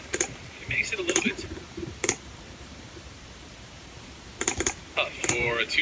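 A few faint, sharp clicks about a second apart, then a quick cluster of clicks near the end, like keys or a trackpad being pressed, with faint speech in the background.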